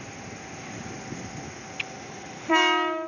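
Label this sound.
train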